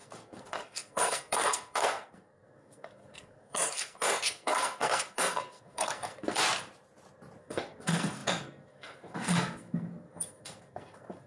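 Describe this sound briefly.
Metal knocks and clanks of tools and parts during gearbox disassembly: a long run of sharp knocks and clatters.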